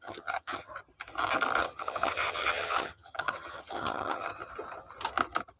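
Hard plastic scraping and rubbing with quick small clicks as hands work a power switch loose from a coffee grinder's plastic housing, in two spells of scraping followed by a few sharp clicks near the end.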